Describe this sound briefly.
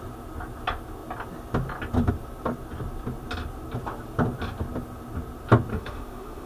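Irregular metallic clinks and knocks of tools and parts being handled on a Tormach CNC mill during a Y-axis ball screw replacement.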